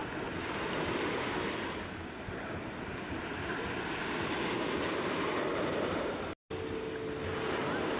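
Waves breaking and washing up on a sandy beach, swelling three times, with some wind on the microphone. After a brief break in the sound about six seconds in, a steady low hum joins the surf.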